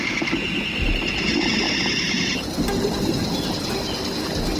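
Steady electric whine of a small remote-controlled toy submarine's motor: several high tones held together that shift in pitch about half a second in and again about two and a half seconds in.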